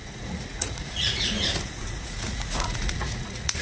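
Oil crackling faintly in a hot nonstick pan over small seeds, with scattered small pops and ticks.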